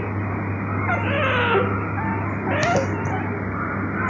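Newborn golden retriever puppy whimpering while nursing: several short, thin squeaks that bend up and down in pitch, over a steady low hum.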